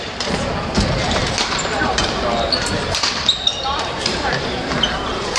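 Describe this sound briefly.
Badminton rackets hitting shuttlecocks in sharp, irregular cracks from play on several courts, with shoes squeaking on the hardwood floor, over a murmur of voices echoing in a large gym.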